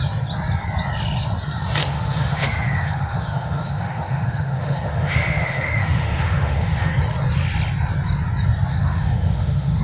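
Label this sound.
bird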